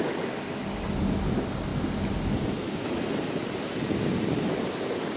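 Wind buffeting the microphone over the rush of ocean surf: a steady, noisy rushing with heavier low rumbling gusts in the first half.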